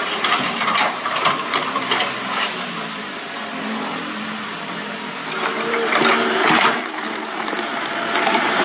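Komatsu tracked excavator working: its diesel engine runs under hydraulic load, its note shifting in pitch, amid clanking and knocking of the bucket and rubble, with one loud knock about six and a half seconds in.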